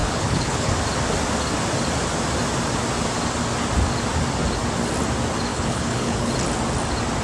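Steady outdoor background hiss with faint high ticks at a regular pace, and a faint low steady hum that stops about six and a half seconds in.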